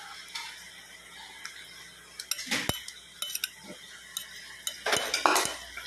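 Cutlery clinking and scraping against a plate during a meal: scattered short clicks, sparse at first, then a denser run of louder clinks about five seconds in.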